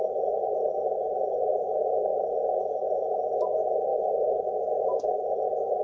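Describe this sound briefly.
Icom IC-7610 receiver hiss on the 40 m band, heard through its narrow CW filter. Faint clicks come in the audio here and there.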